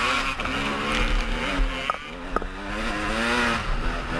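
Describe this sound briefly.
KTM enduro motorcycle's engine revving up and down while riding, its pitch climbing and dropping again and again with throttle and gear changes. A heavy wind rumble sits under it.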